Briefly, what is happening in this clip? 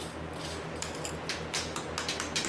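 Hammer driving a chisel into mortar and stone at the base of a stone fireplace, chipping out what the undercut saw left.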